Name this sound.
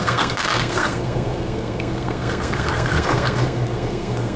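knife on cork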